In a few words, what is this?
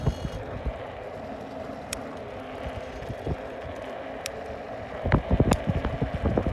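wind noise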